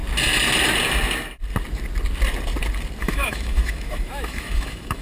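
Wind buffeting a head-mounted action camera's microphone outdoors, as a steady low rumble. It swells into a louder rush for about a second and then cuts out for an instant just before one and a half seconds in. Scattered light knocks and faint distant voices run under it.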